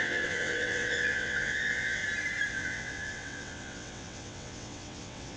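Train wheels squealing on the rails over the rumble of a moving train, a high steady squeal that fades about two and a half seconds in, leaving the quieter running noise.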